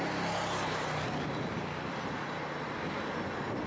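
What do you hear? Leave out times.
ČKD ChME3T shunting diesel locomotive's six-cylinder engine running as the locomotive travels light, over steady city road traffic noise.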